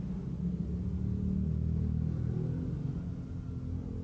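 Low, steady rumble of a distant motor-vehicle engine, a little louder in the middle and easing off near the end: the constant background vehicle noise around the shop.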